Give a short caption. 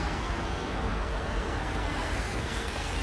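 City street traffic.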